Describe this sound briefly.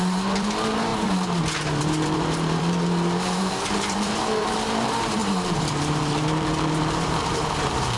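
VW Polo rally car's engine heard from inside the cabin, driven hard on a rally stage. Its pitch climbs under acceleration and drops sharply several times as the driver lifts and changes gear, with a constant hiss of tyre and road noise beneath.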